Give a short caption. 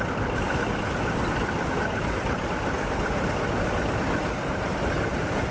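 Case steam traction engine running, a steady mechanical noise without pauses.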